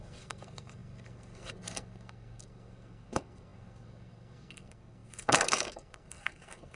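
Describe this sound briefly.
Handling of an APS Stechkin machine pistol: light metallic clicks and rattles.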